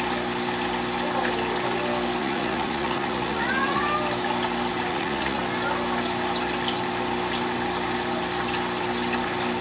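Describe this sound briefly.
Steady hum of saltwater aquarium equipment with water trickling and running through the tank's circulation.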